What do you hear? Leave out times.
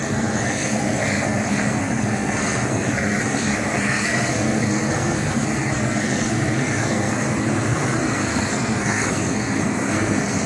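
Gas burner torch burning steadily as its flame chars the surface of wooden posts, the burning stage of shou sugi ban wood preserving.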